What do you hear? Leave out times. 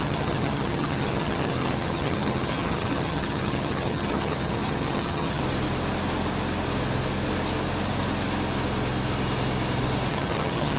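Small engine driving a homemade bandsaw mill, running steadily under load as the blade saws through a black walnut log.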